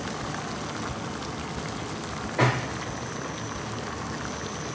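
Pot of squash and shrimp broth with mung beans simmering: a steady bubbling hiss. A single sharp knock sounds about two and a half seconds in.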